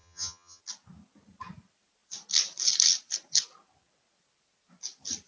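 A paintbrush stroking and dabbing paint onto bubble wrap: short scratchy strokes in quick groups with pauses between them.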